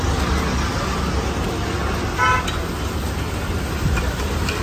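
Steady street-traffic rumble with a short vehicle horn toot about two and a half seconds in, over egg mixture sizzling on a hot iron griddle. A steel spatula taps the griddle faintly a couple of times near the end.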